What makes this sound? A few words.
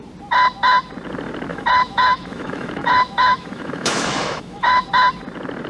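pheasant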